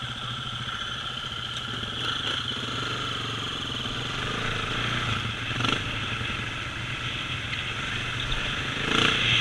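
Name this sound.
motorcycle engine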